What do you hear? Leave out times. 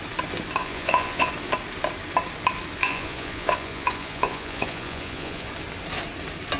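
Rice and mushrooms sizzling in a frying pan.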